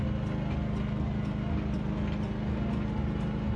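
Small garden tractor engine running steadily under load as it tows a wood splitter, with a constant low hum and a faint light tick about twice a second.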